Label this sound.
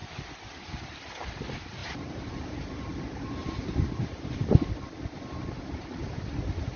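wind noise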